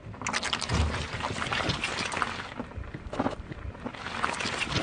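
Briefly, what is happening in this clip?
Car tyre rolling slowly over a red translucent block and its broken pieces, crushing them with a crackling crunch. The crunching comes in two spells.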